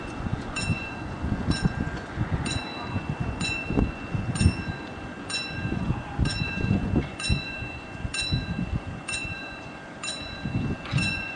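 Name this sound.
crossing bell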